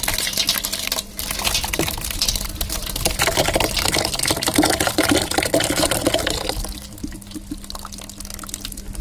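Mashed watermelon pulp and juice pouring out of a hollowed watermelon and splattering into a large aluminium pot. It is a heavy wet splashing that thins to a lighter dribble about six and a half seconds in.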